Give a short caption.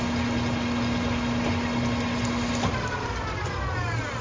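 Metal lathe running with a wheel hub spinning in the chuck, a steady hum throughout.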